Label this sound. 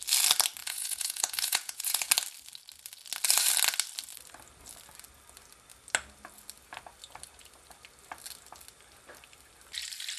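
sizzling butter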